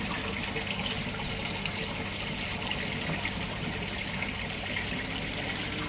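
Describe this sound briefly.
Water trickling and running steadily down a small rock-lined garden stream into a pond, with a faint low hum underneath.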